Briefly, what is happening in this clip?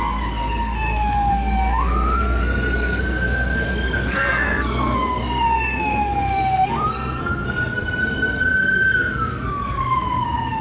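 An emergency vehicle's siren sounding a slow wail: the pitch rises, holds high.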